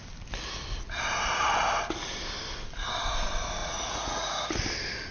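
Breath blown through the blowpipe of a Galician gaita, filling the bag before the drones and chanter sound: three long, airy blows with short pauses between them.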